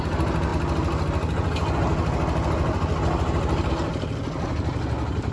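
Vehicle engine running with a steady low drone, heard from the open back of the vehicle.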